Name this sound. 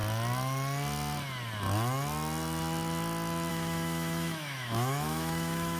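brush cutter engine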